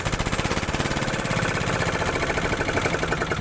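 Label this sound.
boat engine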